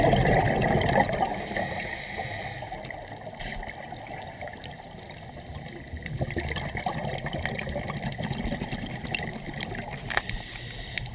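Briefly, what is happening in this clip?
Water sloshing and trickling in uneven swells.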